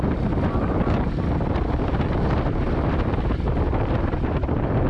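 Wind rushing steadily over the microphone of a moving motorcycle, with the bike's road and engine noise underneath.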